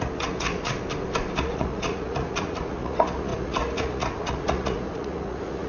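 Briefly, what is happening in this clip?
Chef's knife chopping garlic on an end-grain wooden cutting board.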